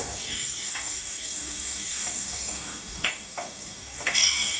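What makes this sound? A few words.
metal knocking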